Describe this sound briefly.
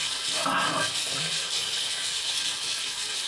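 Meat frying in a pan, sizzling with a steady hiss.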